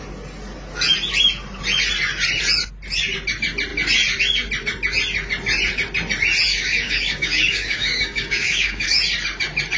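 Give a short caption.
Newly hatched cockatiel chick begging while being fed by its parent: a rapid, continuous run of high chirping cheeps, broken by a couple of short pauses.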